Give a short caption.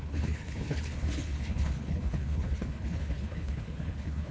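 Tank cars of a freight train rolling past: a steady, heavy low rumble of steel wheels on rail, with faint clicks running through it.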